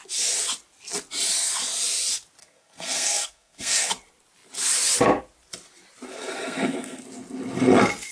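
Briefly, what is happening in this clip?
Wood being sanded by hand, likely the body of an old wooden hand plane.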